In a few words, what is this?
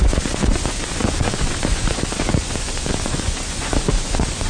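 thumps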